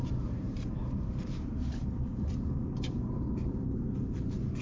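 Steady low rumble with a faint steady hum in it, overlaid by scattered light clicks.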